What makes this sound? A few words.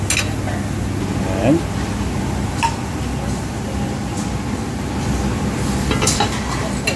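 serving spoon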